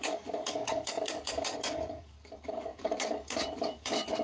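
Metal ladle scraping and clinking against a steel kadai as a thick egg bhujia gravy is stirred: repeated clinks and scrapes, with a short pause about two seconds in.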